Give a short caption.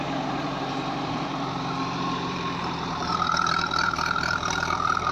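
Diesel engines of a JCB 3DX backhoe loader and a Mahindra tractor running steadily at low revs.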